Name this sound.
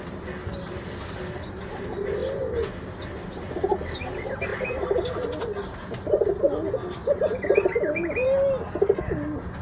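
pigeon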